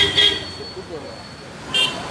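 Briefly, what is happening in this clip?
Crowd of street demonstrators: a steady hubbub of many voices, broken by four short, loud, shrill sounds.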